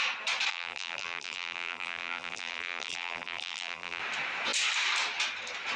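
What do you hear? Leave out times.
Sharp, irregular clicks and clacks of carrom pieces, the striker and wooden coins knocking on the board.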